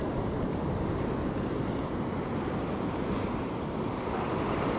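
Ocean surf breaking and washing up a sandy beach in a steady rush, with wind rumbling on the microphone.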